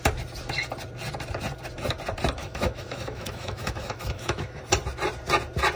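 Screwdriver turning a long screw out of an engine cover: a run of small, irregular clicks and scraping rubs, a few louder clicks near the end.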